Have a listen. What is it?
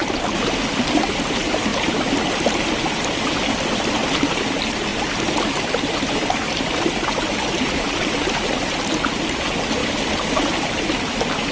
Soundscapes > Nature
Fountain in Ticino - 4 Mics
Recording of a Fountain in Ticino with the Tascam Portacapture x6 and two Audioline CM3 microphones. The four tracks were mixed together in Cubase and slightly edited (EQ).